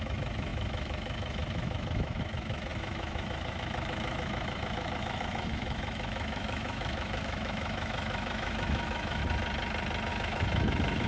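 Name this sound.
jeep engine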